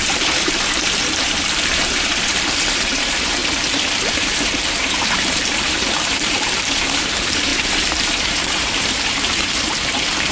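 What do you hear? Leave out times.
Fountain water splashing and trickling steadily.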